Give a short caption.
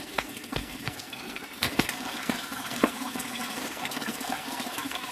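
Water running steadily from a hose into a plastic basin, with scattered small clicks and knocks.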